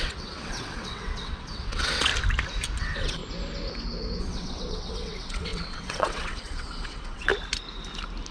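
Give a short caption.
Birds singing over a steady low rumble of wind on the microphone, with a few short sharp clicks from handling the fishing rod and reel.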